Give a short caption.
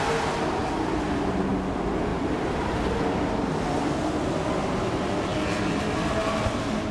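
Dirt-track race trucks running laps at racing speed, their engines a steady loud drone from the pack.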